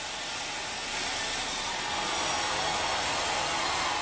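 A steady rushing noise, with no clear rhythm or pitch, that fades in over about the first second and then holds even.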